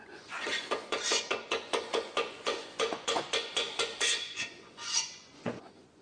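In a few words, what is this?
hammer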